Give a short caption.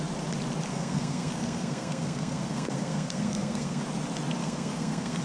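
Light rain falling on a small woodland pond, many scattered drops ticking on the water surface over a low rumble.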